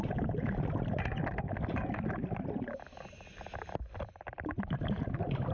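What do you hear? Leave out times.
Diver breathing through a diving regulator underwater: a short hiss on each inhale.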